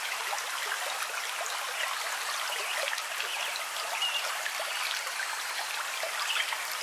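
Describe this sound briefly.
A stream of running water trickling and babbling steadily.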